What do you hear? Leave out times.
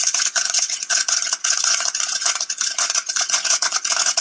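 Popcorn kernels popping in hot oil inside a lidded copper pot: many sharp, uneven pops over a steady sizzle.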